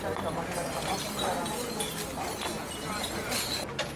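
A street procession passing: people's voices in the background with a few scattered sharp clicks and knocks.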